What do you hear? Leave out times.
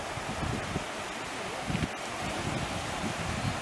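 Surf washing and breaking, with wind rumbling on the microphone.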